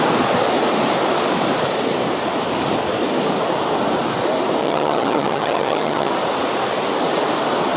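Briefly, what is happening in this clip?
Ocean surf washing onto a beach in a continuous, steady rush.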